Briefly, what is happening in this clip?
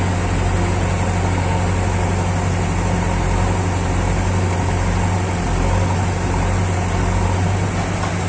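JCB 3DX backhoe loader's diesel engine running steadily while its backhoe arm digs and dumps sand.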